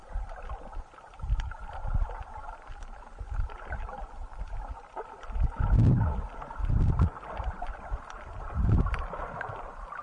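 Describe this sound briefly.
Muffled underwater sound picked up by a snorkeller's camera held below the surface while swimming: irregular low rumbling surges of water moving around the camera over a steady hiss.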